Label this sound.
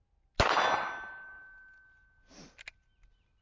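pistol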